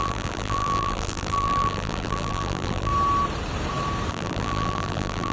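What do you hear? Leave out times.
Tractor-trailer backing up.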